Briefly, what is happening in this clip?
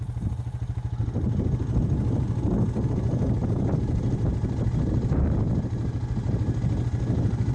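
Engine of the vehicle carrying the camera, running steadily at fairly constant revs.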